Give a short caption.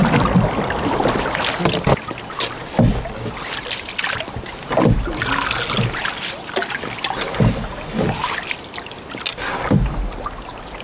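Canoe being paddled.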